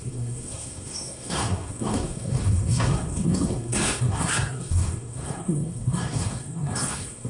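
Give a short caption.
Irregular soft knocks, footsteps and rustling as one person leaves the lectern and another steps up to it.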